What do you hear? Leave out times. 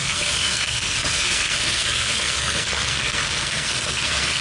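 Fish steaks sizzling and crackling as they fry in hot oil in a non-stick pan.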